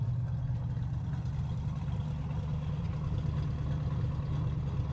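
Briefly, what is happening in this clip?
1967 Pontiac Firebird's 326 cubic-inch H.O. V8 idling steadily. It is first heard at the engine bay.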